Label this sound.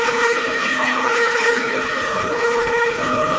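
siren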